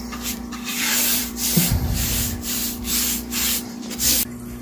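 Paint brush scrubbing chalk paint thinly into a painted nightstand top: dry, scratchy back-and-forth strokes at about three a second, cutting off suddenly near the end.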